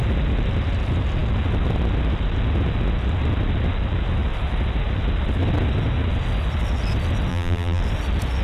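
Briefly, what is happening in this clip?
Radio-controlled Extra 330S aerobatic model plane in flight: its engine and propeller running with a loud, steady rush of air, heavy in low rumble.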